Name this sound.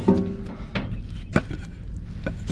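riding mower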